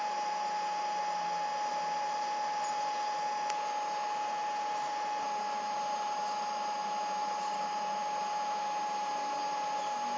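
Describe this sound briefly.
A couple of faint clicks.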